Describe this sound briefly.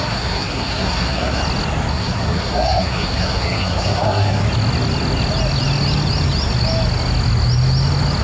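Outdoor dawn ambience: a steady high-pitched trill with a few brief gaps, scattered bird chirps, and a low rumble that swells and fades.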